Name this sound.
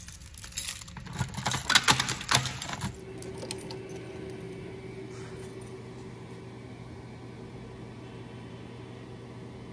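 keys, air handler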